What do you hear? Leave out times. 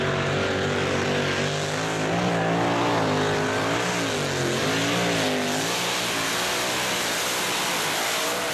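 Mini tractor puller's engine running at full throttle while dragging the weight sled, its pitch rising and falling as the revs surge and drop under load.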